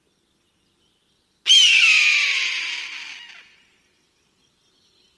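A single hoarse scream of a bird of prey, the call of an eagle. It starts suddenly about one and a half seconds in, slides down in pitch and fades away over about two seconds.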